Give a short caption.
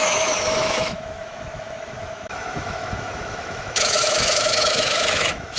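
Gouge cutting a wooden blank spinning on a wood lathe.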